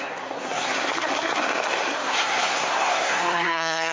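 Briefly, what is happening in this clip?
Subaru Impreza WRC rally cars' turbocharged flat-four engines at full throttle.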